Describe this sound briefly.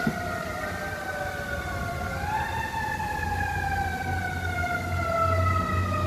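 Several fire apparatus sirens sounding at once, overlapping: each rises quickly in pitch.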